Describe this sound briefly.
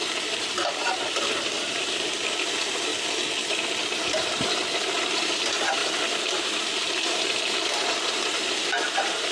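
Spaghetti and sauce sizzling in a metal pot on a hot plate as the pasta is stirred through, a steady frying hiss.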